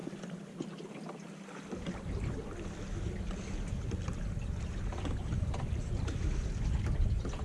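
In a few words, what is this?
wind noise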